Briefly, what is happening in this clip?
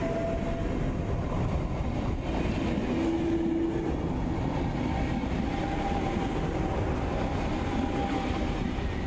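NSB Class 69 electric multiple unit running along a station platform.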